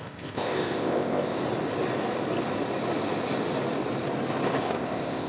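Food sizzling in a scallop shell on a wire grill over a hot brazier, a dense crackling hiss that starts abruptly about half a second in and holds steady.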